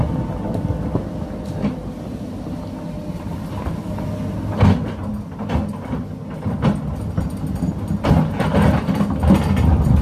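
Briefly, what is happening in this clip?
Small electric gear motors of a toy excavator whirring as its arm and bucket move, with plastic gears rattling and repeated sharp clicks and knocks.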